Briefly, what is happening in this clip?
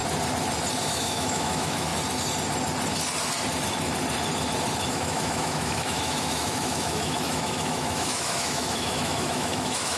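Belt-driven metal-spinning lathe running steadily while a long hand-levered spinning tool presses sheet steel against the turning form.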